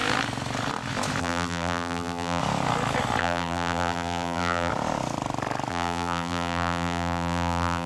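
KTM four-stroke dirt bike engine running at a fairly steady pitch while the bike climbs a steep dirt track.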